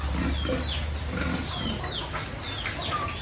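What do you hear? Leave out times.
Pigs feeding at concrete troughs: irregular chewing, slurping and snuffling.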